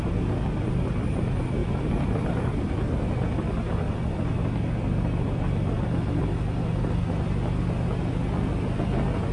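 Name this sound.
motorcycle engine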